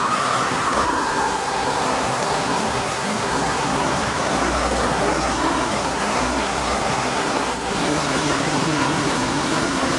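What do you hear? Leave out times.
Steady, loud rushing noise.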